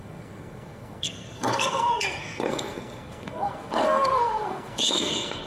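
Tennis rally on a hard court: about four sharp racket-on-ball strikes roughly a second apart, starting with the serve. Most strikes come with a short grunt from the player that falls in pitch.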